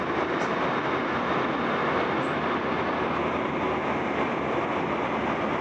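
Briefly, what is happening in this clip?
Electric train running at speed through a tunnel, heard from inside the carriage: a steady, loud rumble and rush of wheels on rail and air.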